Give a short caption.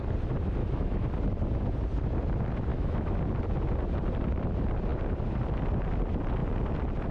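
Steady loud rush of wind and engine noise through the open door of a skydiving aircraft in flight, with wind buffeting the microphone.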